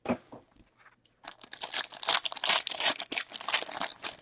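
A few light taps, then the foil wrapper of a Black Diamond hockey card pack being torn open by hand and crinkling for about three seconds.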